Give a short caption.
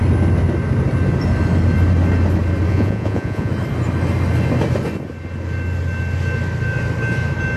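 VIA Rail F40PH-3 diesel locomotive, with its EMD two-stroke V16, working under power as the passenger train pulls out, a steady low engine drone with the coaches' wheels rolling past.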